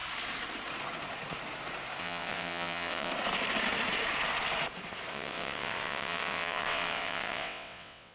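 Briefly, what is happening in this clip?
Toy electric train running on three-rail track: a steady rattling whir of wheels and motor.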